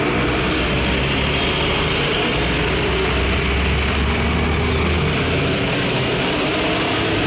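Road traffic with diesel trucks and motorcycles passing close by. The low engine rumble swells for a few seconds mid-way as a loaded tanker truck goes past.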